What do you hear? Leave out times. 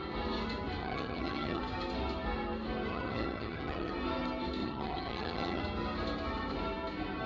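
Change ringing on a ring of eight church bells cast in 1878 by John Warner and Sons, the bells striking one after another in a steady, unbroken stream of overlapping ringing tones, heard from the ringing chamber below them.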